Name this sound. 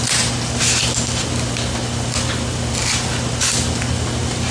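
craft knife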